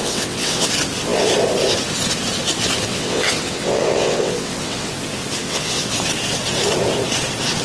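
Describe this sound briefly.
Crochet hook and yarn worked through single crochet stitches: soft rustling and scraping picked up close on a clip-on microphone.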